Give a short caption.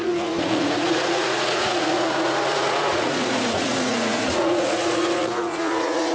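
Porsche 991.2 GT3 Cup race car's naturally aspirated 4.0-litre flat-six at full throttle, its pitch climbing as it revs out and dropping away, several times over.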